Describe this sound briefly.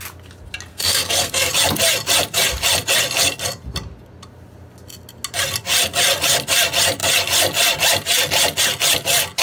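Hand hacksaw cutting the hardened steel of an old axe head held in a vise: quick, even back-and-forth strokes in three long runs.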